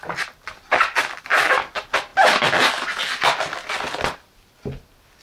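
Plastic cling film crinkling and rustling in a run of noisy bursts as it is unrolled and pressed over a plate, stopping about four seconds in, followed by a single soft knock.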